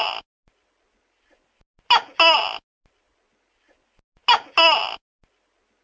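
Tokay gecko calling its two-syllable 'to-kay' call three times, about two and a half seconds apart. Each call is a short sharp note followed by a longer second syllable.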